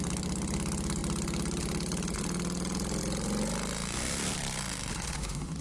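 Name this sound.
motorcycle exhaust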